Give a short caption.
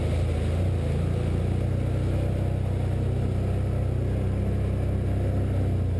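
2013 Can-Am Outlander 1000 Max XT ATV's Rotax V-twin engine running steadily under way.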